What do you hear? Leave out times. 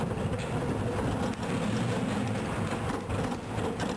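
Steel roller coaster train running along its track at speed: a steady, loud rumble of wheels on the steel rails with occasional clacks.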